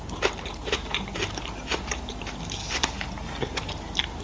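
Close-miked chewing of a mouthful of food, with irregular wet mouth clicks and smacks several times a second.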